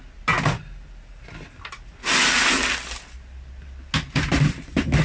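Clear plastic storage boxes and tubs being picked up and set down on a table: a couple of sharp clicks, a noisy slide lasting about a second around two seconds in, then a run of plastic knocks and clatters near the end.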